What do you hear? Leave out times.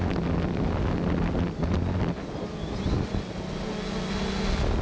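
Quadcopter drone in flight heard through its onboard camera's microphone: wind rushing over the mic with a low propeller hum that cuts in and out.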